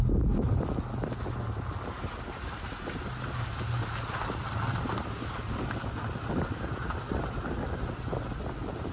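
Vehicle rolling slowly along a dirt and gravel road: steady engine and road rumble with scattered clicks and pops of gravel under the tyres, and a heavier thump about half a second in.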